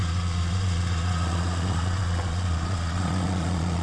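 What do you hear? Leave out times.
John Deere 8100 tractor's six-cylinder diesel engine running steadily under load, pulling an eccentric disc harrow, with the discs scraping and rustling through the soil.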